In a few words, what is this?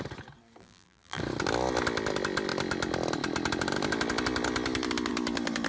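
earth auger engine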